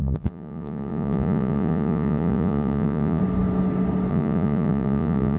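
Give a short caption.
Airliner cabin noise while taxiing on the ground: a steady jet-engine hum with a constant low drone.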